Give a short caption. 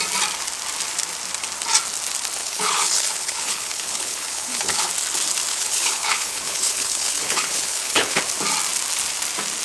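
Shredded pumpkin pancakes sizzling in oil on a cast-iron pot-lid griddle (sotttukkeong), a steady frying hiss. Frequent sharp clicks and scrapes come from metal and wooden spatulas against the iron as the pancakes are pressed and turned.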